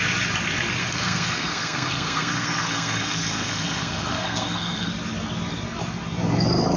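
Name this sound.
engine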